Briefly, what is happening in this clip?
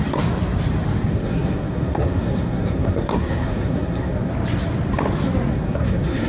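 Tennis rally.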